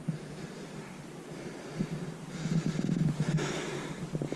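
A person breathing hard close to the microphone while climbing a steep slope, with loud, rough huffs of breath about three seconds in and again just before the end.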